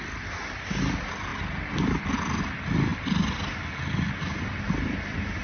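Domestic cat purring right against the microphone, a low rumble that swells in pulses about two a second from about half a second in, with faint rustling of bedding.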